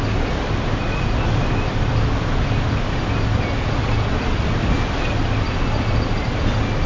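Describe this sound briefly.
Steady low road rumble of a car driving.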